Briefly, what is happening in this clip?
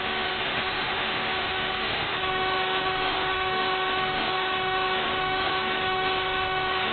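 Steady electrical hum of several evenly spaced tones over a hiss.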